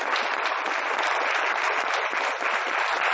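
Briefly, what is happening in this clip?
Audience applauding.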